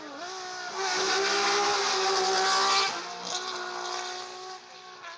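Race car engine going by close at hillclimb speed: its pitch dips briefly, then it runs high and loud with a rush of noise for about two seconds as the car passes, and fades as it climbs away.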